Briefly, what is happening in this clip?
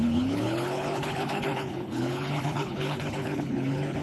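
Jeep Cherokee's engine revving hard as its wheels spin through mud.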